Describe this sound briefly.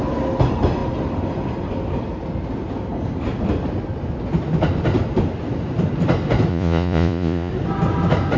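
JNR 485-series electric train 'Hana' pulling out of a station, its wheels clacking over rail joints as the carriages pass.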